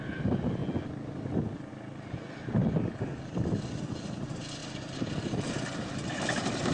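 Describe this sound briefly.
Alfa Romeo Alfasud's flat-four engine revving as the car is driven hard on a loose sandy dirt track.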